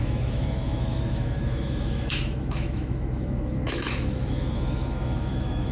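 Straight razor and comb handled at a client's neckline: two sharp clicks a little over two seconds in, then a short scrape about four seconds in, over a steady low hum.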